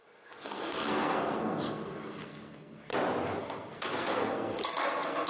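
Hand-tool work on a car's bare sheet-metal door post and body: a noisy rush with thumps and knocks of metal, the loudest starting suddenly a little past halfway.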